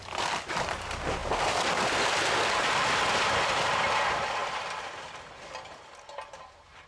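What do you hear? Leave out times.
A tiled-roof brick farmhouse collapsing as it is toppled.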